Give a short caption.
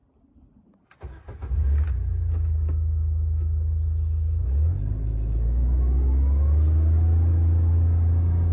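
Side-by-side utility vehicle's engine running while driving through snow, heard from inside the cab.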